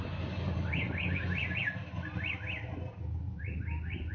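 Low, steady running of passing parade cars' engines, with three quick runs of short, rising, high chirps about a second apart.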